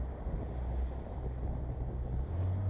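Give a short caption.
Outboard motor running at speed under the rush of the boat's wake and wind buffeting the microphone.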